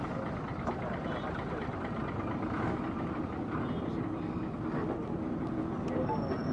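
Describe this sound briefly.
Engine of a yellow earthmover idling steadily at a construction site, under low crowd chatter.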